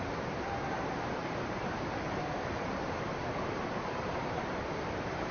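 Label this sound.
waterfall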